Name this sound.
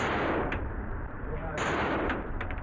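gunshot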